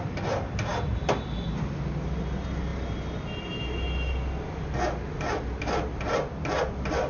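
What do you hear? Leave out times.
Flat hand file rasping across a Ford Figo key blade, cutting the key's notches by hand.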